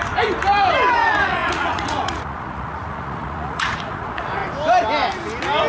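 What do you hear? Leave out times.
Voices shouting and calling out across a baseball field.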